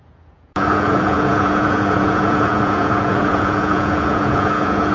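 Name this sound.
blender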